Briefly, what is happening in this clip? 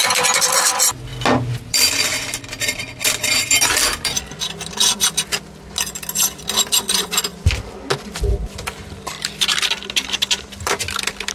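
Perforated steel strapping rattling and clicking as it is handled and wrapped around a stainless steel tube, with scattered knocks of metal against metal and the wooden workbench.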